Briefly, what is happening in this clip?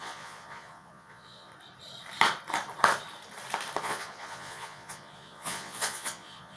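A parcel being cut open with scissors and unwrapped: sharp snips and snaps with crinkling plastic packaging.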